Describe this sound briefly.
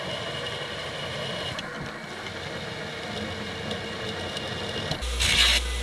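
Milling machine drilling a hole through a polished steel sword crossguard: a steady machine running sound.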